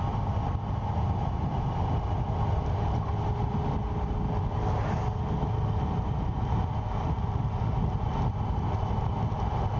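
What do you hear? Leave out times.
Yamaha motorcycle cruising at a steady road speed, heavy wind noise rushing over the bike-mounted camera with the engine running steadily underneath.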